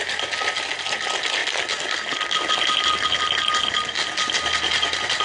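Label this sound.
cocktail shaker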